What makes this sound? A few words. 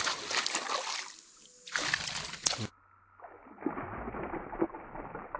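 river rapids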